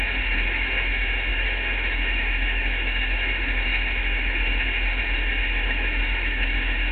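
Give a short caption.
Engine of an open-wheel hill-climb race car idling steadily with the car standing still.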